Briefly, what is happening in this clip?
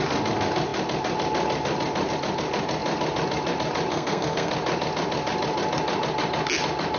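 CNY computerized embroidery machine stitching steadily on a test run after servicing: a fast even rattle of needle strokes over a steady motor whine.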